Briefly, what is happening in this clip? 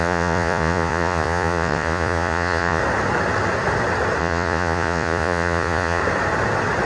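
Steady rush of water cascading down a sloping stone ledge and churning around a pair of waders standing in the flow.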